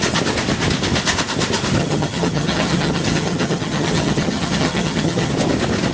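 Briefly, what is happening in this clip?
Steam-hauled train running at speed, heard from an open carriage window: a loud, continuous rattle of rapid beats over a rushing noise, holding steady throughout.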